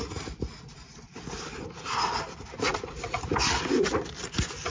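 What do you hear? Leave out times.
Pages of a paper picture book being turned by hand: soft rustles of paper with a few short taps.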